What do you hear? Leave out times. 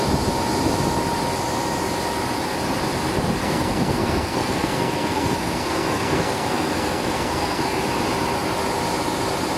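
Truck running steadily on the move, heard from inside the cab: a constant drone of engine and tyre noise on wet road, with a thin steady whine above it.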